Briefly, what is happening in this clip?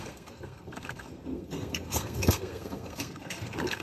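Hands rummaging through a bin of jumbled secondhand goods: cables, plastic items and hard objects clattering, clinking and rustling in irregular knocks.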